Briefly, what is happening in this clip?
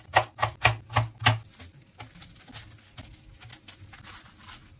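Chef's knife chopping vegetables on a plastic cutting board.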